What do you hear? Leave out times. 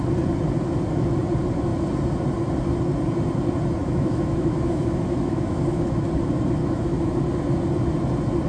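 Steady cabin noise of a jet airliner in flight: a constant low roar of engines and rushing air.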